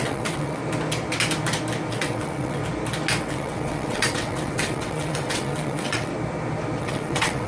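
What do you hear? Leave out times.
Keys of a computer keyboard being pressed: irregular clicks, a few of them louder, over a steady low hum.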